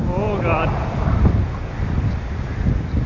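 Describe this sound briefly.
Wind buffeting the microphone over ocean swell surging and washing across a rock ledge, rising and falling in gusts.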